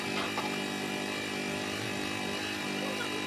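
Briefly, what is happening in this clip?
Electric bench buffing motor running steadily with an even hum and whine, its buffing wheel polishing a plastic car headlight pressed against it.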